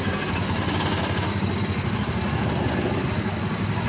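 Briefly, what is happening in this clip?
Small single-cylinder Honda gasoline engine of an Autopia ride car idling with a rapid, even pulsing, heard close up from the car's own body.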